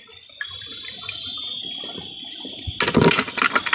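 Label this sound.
water splashing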